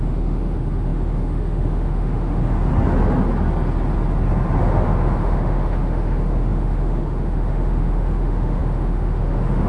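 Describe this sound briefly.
Steady low rumble and hum heard inside a parked vehicle's cabin.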